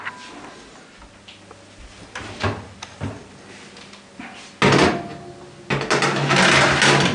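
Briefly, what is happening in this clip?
A metal baking tray being slid into a wall oven.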